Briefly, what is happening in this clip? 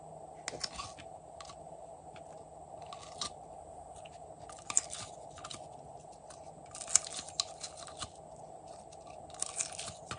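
Glitter slime being pulled out of a plastic compartment tray and dropped into a glass dish.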